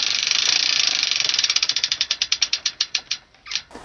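Bicycle freehub ratchet ticking as a spun wheel coasts to a stop: rapid clicks that slow steadily for over three seconds. A brief swish comes near the end.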